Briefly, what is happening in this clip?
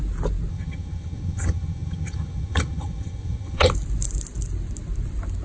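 Fluffy blue slime being squeezed and kneaded by hand on a tabletop, giving quiet scattered crackles and small pops as air pockets in it burst.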